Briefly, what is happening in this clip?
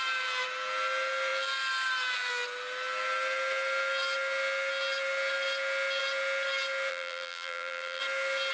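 Handheld electric rotary tool with a small burr grinding the aluminium weld at the edge of a cylinder bore on an alloy engine block.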